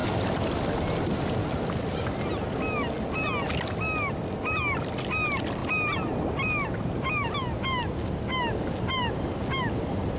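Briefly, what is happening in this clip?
A flock of birds calling.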